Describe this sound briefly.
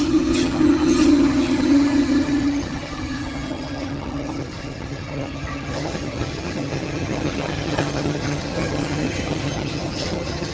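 SBB Re 620 (Re 6/6) electric locomotive passing with a long freight train of empty flat wagons.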